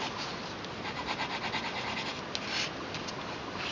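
Brown coloured pencil shading on tan drawing paper: rapid back-and-forth strokes rubbing and scratching across the paper, with a brief louder rub about two and a half seconds in.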